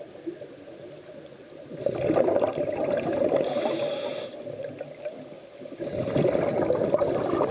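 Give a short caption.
Scuba diver breathing through a regulator underwater.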